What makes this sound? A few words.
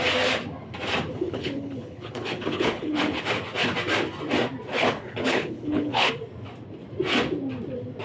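scraping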